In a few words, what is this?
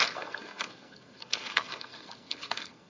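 water splashing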